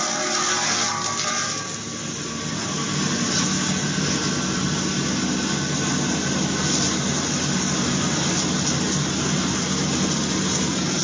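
Excavator running its hydraulic rotary cutter attachment: a steady low engine drone, with short bursts of hiss about six and a half seconds in and near the end.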